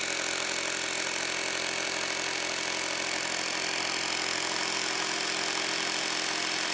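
Corded electric rotary hammer running steadily as it drives a copper ground rod down into the soil.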